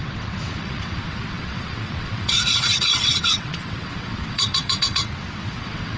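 Spoon scraping round inside a metal camp mug for about a second, then five quick ringing clinks of the spoon against the mug.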